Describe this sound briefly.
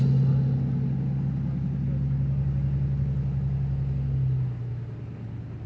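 An engine running with a low, steady hum.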